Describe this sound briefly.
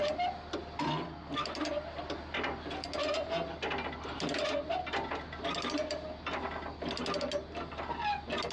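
Steel tie-down chains and binders being handled on a trailer deck: irregular metal clanks and chain-link rattles, over a steady low hum.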